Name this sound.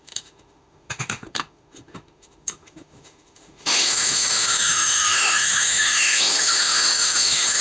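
angle grinder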